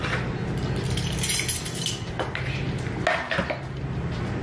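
Metal measuring spoon clinking and scraping in a wooden salt box as a tablespoon of salt is scooped out, with one sharp clink a little after three seconds, over a low steady hum.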